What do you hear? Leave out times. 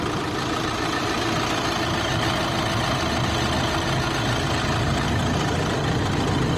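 A 2015 Volkswagen Crafter's 100 kW 2.0 TDI four-cylinder diesel idling steadily, heard with the bonnet open. It has about 200,000 km on it, and a Volkswagen service check found no engine problems.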